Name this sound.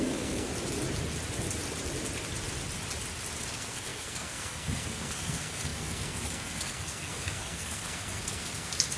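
thunderstorm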